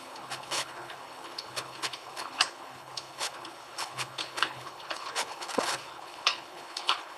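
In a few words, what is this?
hand tools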